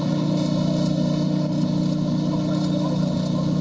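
Steady din of a busy exhibition hall: an even low drone with faint scattered clicks.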